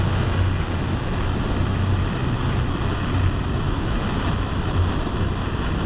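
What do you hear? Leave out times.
A steady, dense rumbling drone with a strong low hum and a hiss over it, slowly growing louder. It comes from a camcorder field recording that has been lightly processed on a computer.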